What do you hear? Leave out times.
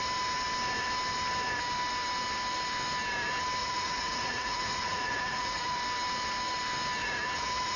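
Dental implant surgical handpiece spinning a pilot drill into a plastic model jaw.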